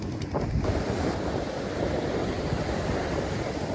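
Sea surf washing on a beach, with wind buffeting the microphone.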